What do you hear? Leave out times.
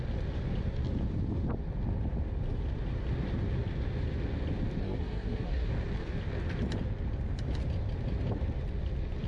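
Wind buffeting a GoPro Hero 8's microphone while riding an e-bike: a loud, steady low rumble with occasional knocks.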